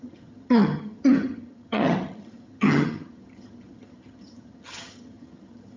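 A man coughing four times in quick succession while eating a dry rice cake dusted with protein powder, then a short breath about two seconds later.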